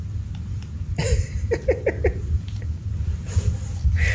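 Laughter: a quick run of short "ha" pulses, then a breathy laugh near the end, over a steady low hum.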